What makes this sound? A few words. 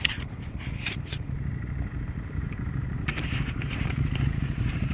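motorcycle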